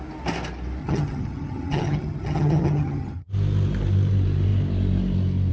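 Compact hydraulic excavator's diesel engine running steadily, with several sharp knocks as it digs rocky soil. The sound breaks off for a moment about three seconds in, then the engine drone carries on.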